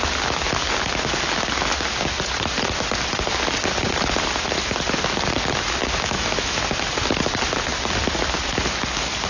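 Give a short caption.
Heavy rain drumming on an umbrella: a steady wash of rain with many sharp, close drop strikes on the canopy.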